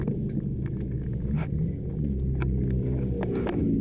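Scion FR-S's 2.0-litre flat-four engine running, heard from inside the cabin, with scattered knocks and rattles. About three and a half seconds in, it gets louder and rises in pitch as the revs climb.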